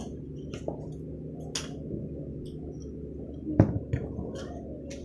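Small clicks and taps of a spoon and food containers handled on a table, with one sharp loud knock about four seconds in, over a steady low hum.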